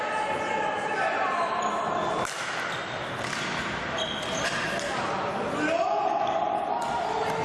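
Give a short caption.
Indoor hockey play on a wooden sports-hall floor: several sharp knocks of sticks striking the ball and the ball hitting the side boards, echoing in the hall, with players' voices calling out.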